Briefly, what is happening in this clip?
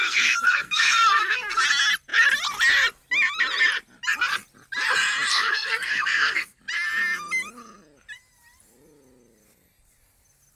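Puppies play-fighting.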